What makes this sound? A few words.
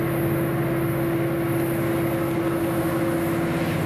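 freight train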